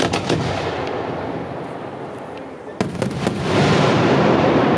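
Fireworks display: aerial shells bursting in two quick sets of three sharp bangs, the first just after the start and the second about three seconds in. From about four seconds a louder continuous rumble follows.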